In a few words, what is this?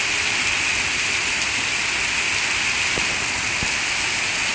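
rain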